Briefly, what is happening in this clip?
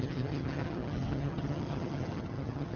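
ATV engine running under hard throttle on a trail ride, its pitch repeatedly climbing and falling as the rider accelerates, shifts and backs off, with wind buffeting the microphone.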